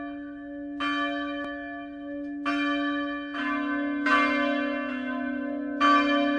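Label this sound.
church bell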